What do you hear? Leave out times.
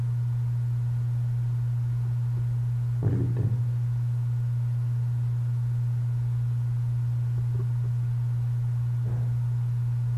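Steady low electrical hum in the recording.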